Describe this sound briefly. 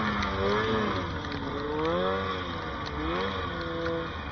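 Snowmobile engine revving up and down again and again as it is throttled through deep powder.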